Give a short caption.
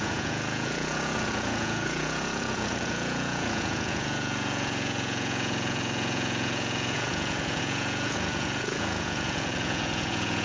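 Tecumseh H30 3-horsepower single-cylinder side-shaft engine running at a steady speed.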